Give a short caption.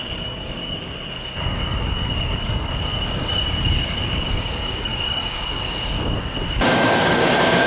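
Steady whine of jet aircraft on the ground: two high steady tones over a low rumble.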